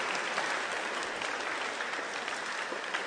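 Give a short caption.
Congregation applauding: a long round of clapping that starts suddenly, holds steady.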